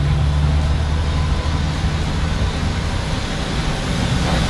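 Steady low mechanical hum of the machinery around a parked airliner at a jet bridge, with a faint even rush of air over it.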